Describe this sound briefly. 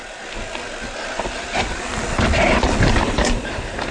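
Mountain bike riding over a rough, rocky trail: a steady rumble of tyres and knocks from the bike, with wind buffeting the microphone.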